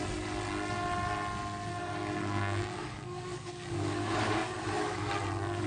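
SAB Goblin 380 electric RC helicopter in aerobatic flight: a steady high whine from the motor and rotor head with several tones that shift in pitch, and whooshing blade swishes that swell twice, loudest about three and a half to four and a half seconds in as the rotor loads up in the flips.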